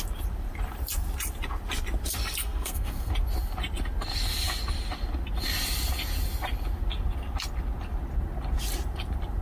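A person chewing a mouthful of food, with scattered small clicks. Under it runs a steady low rumble.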